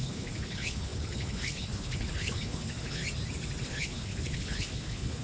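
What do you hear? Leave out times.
Steady low outdoor rumble of wind or distant traffic.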